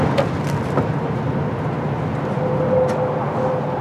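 Steady low outdoor rumble with a few faint clicks, and a faint steady hum in the second half.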